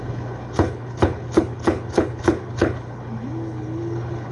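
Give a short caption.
A chef's knife chopping a vegetable on a plastic cutting board: sharp knocks of the blade on the board, coming in quick runs with short pauses between them.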